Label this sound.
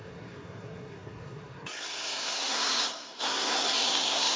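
power tool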